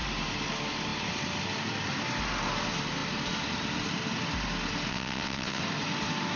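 Motorcycle engines running steadily at low speed in a group ride, heard from the rider's own bike, with wind rumbling on the microphone every couple of seconds.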